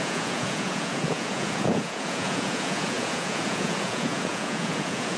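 Floodwater of the Rhône rushing and churning in heavy turbulence below the Vallabrègues dam: a steady, dense rushing noise, with a brief louder bump about two seconds in.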